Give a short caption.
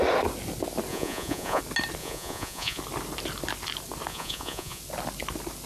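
Close-up eating of instant noodles: steady chewing with many small wet mouth clicks, and three louder slurps of noodles.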